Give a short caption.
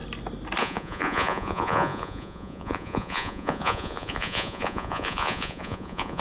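Clear hard plastic packaging being worked open by hand: irregular sharp clicks and taps of fingernails and fingers on the plastic, with some crinkling.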